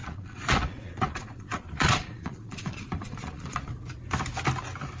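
Small clicks and taps of a photo frame being handled as its backing is taken off, with two sharper, louder knocks about half a second in and about two seconds in.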